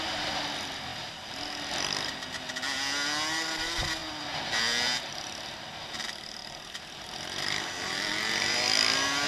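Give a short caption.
Dirt-bike engine revving up and falling back again and again as the bike accelerates and slows, heard from a camera mounted on the bike, with a steady rushing hiss over it.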